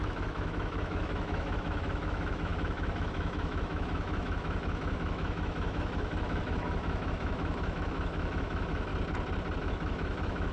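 Türk Fiat 480 tractor's diesel engine idling steadily.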